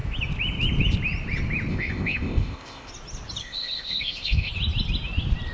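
A bird singing a quick run of about ten repeated chirping notes, then a faster, higher-pitched series of notes in the second half. Underneath runs low, uneven rustling and thumping from walking on the grassy path.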